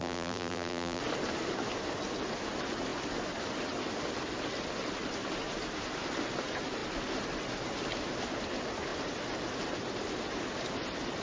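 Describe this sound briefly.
Steady recorded rain, a dense even hiss, used as the masking bed of a subliminal track.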